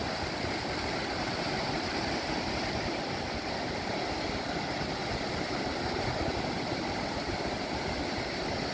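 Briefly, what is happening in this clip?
Ocean surf breaking and washing up a sandy beach.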